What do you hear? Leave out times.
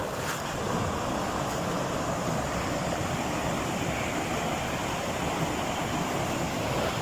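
Small waterfall and a rocky forest stream running: a steady rush of falling and flowing water.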